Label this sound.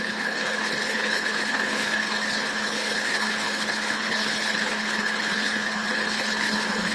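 CNC router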